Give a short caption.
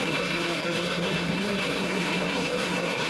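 Portable electric dry-mill grinder running steadily, grinding dry cracked corn fed from its stainless steel hopper.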